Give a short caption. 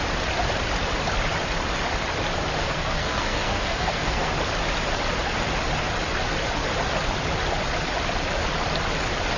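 Steady rain: an even, unbroken hiss of falling water with no change in level.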